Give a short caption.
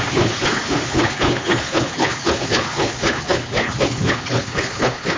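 Aberdeen & Rockfish #40, a 2-6-2 steam locomotive, working a passenger train, its exhaust chuffing in an even rhythm that slowly fades as it draws away.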